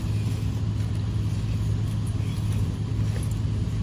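A steady low hum, like a motor or engine running, with light background noise over it.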